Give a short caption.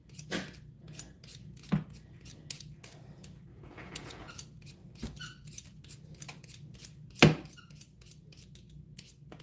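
Hand-held vegetable peeler scraping the skin off a raw potato in many short, quick strokes, with a few louder sharp knocks.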